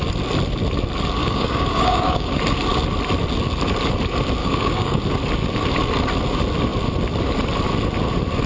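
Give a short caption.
Mountain bike riding on a loose gravel and stone track: tyres crunching and rumbling, with the bike rattling and wind on the helmet or bike camera's microphone.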